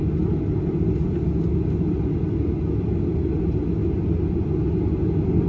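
Steady low rumble inside the passenger cabin of a Boeing 737-800 airliner, from its CFM56 turbofan engines and the airframe.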